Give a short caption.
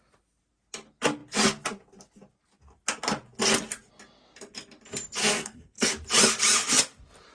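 Cordless drill-driver driving screws through a metal pipe bracket into wall anchors in a concrete-block wall, in several short bursts with pauses between them.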